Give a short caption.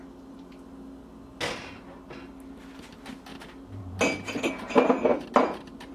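Kitchenware clattering: a stainless saucepan and a cup knocking against each other and the stovetop.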